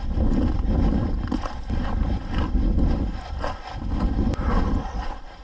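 Wind buffeting the camera's microphone in a steady low rumble while a hiker walks, with regular footsteps on the trail under a second apart.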